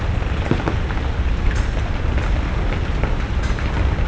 berlin, friedelstraße: unter markise - the city, the country & me: in front of a café
under the awning of the café
the city, the country & me: july 7, 20122
99 facets of rain